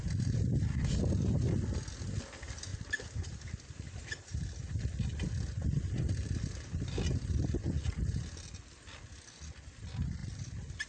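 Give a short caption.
Wind and riding rumble buffeting the microphone of a phone carried on a moving bicycle.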